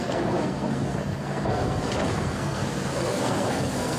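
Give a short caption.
Rushing, splashing water as a ship's hull drops sideways into a canal in a side launch, throwing up a wall of spray and a wave.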